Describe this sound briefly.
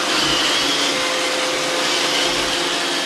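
Robot vacuum cleaners running steadily.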